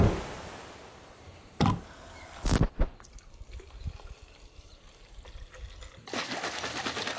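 Sea wash fading out, then a few sharp knocks of a plastic canister and glass shaker bottle being set down and handled, and near the end water splashing into the bottle as it is poured.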